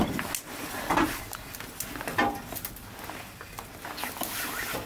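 Split firewood knocking and clunking as pieces are handled and loaded into a wood-burning stove: a sharp knock about half a second in, then a few softer clunks.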